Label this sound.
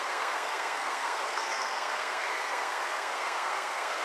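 waterfall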